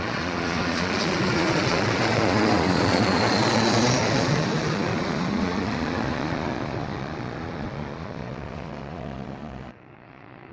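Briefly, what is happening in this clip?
Twin-engine jet airliner on landing approach passing low overhead.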